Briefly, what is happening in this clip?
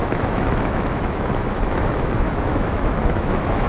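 Steady rain falling, heard from under a small boat's overhead canopy: a constant, dense patter with no engine running.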